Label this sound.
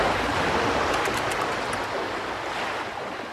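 sea water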